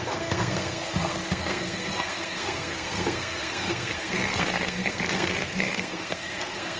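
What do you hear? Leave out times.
Electric stand mixer running steadily, its beaters whipping cake batter with powdered sugar.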